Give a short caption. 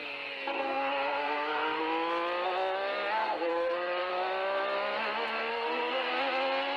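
Renault RE40 Formula One car's 1.5-litre turbocharged V6 at full throttle, heard from the onboard camera.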